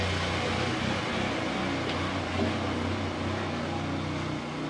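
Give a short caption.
Steady low rumble with a hiss, like machinery or traffic.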